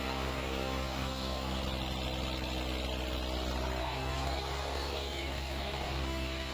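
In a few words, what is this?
tractor engine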